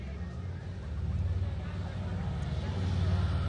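A loud, steady low rumble that grows louder about a second in, with faint voices behind it.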